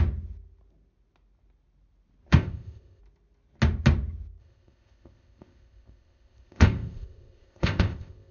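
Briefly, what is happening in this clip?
Kick drum pedal's beater striking a mesh bass drum head, played acoustically, picked up by a phone's built-in mic: dull thuds.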